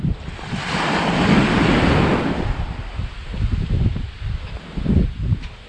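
Small sea waves crashing and washing up a sandy beach, with a broad rush that swells about a second in and fades by about three seconds. Gusts of wind buffet the microphone throughout.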